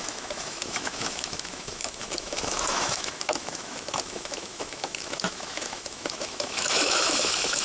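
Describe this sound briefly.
Freshly caught capelin flapping against the sides of a plastic tub: a scatter of irregular sharp ticks.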